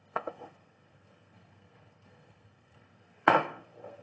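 A plastic spoon knocking against a glass mixing bowl while stirring flour and water into a batter: two sharp knocks, a lighter one about half a second in and a louder one near the end.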